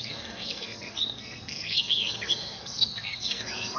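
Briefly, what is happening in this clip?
Many wild birds chirping and calling at once, a dense chorus of short, quick, mostly falling notes that never stops.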